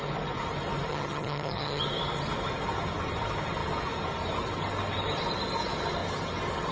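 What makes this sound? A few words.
bird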